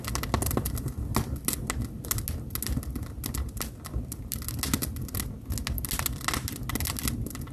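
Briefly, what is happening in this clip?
Wood fire of split logs and green evergreen boughs crackling.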